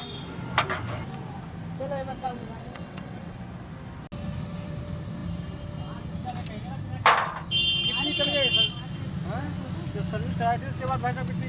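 Sharp metallic clinks of hand tools on a motorcycle engine's side cover and its screws, a few separate strikes, over a steady hum of street traffic. A short buzzing tone lasts about a second around two-thirds of the way through, with indistinct voices behind.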